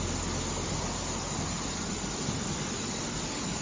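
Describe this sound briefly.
Steady rush of a waterfall pouring into a mountain creek, loud and even.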